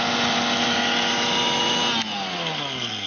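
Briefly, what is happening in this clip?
Prestige electric mixer grinder running steadily at full speed, grinding roasted sesame seeds for chutney.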